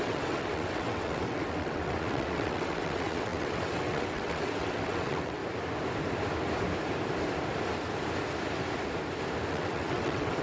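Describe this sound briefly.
Heavy storm rain pouring down steadily on a wooden hut, a dense, unbroken hiss of rainfall.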